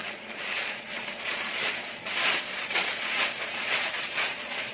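Plastic courier pouch being torn open and handled, its plastic rustling and crackling in irregular bursts, busiest a little past the middle.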